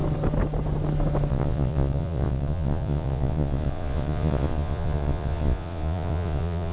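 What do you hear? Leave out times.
Outboard motor driving an inflatable boat at speed.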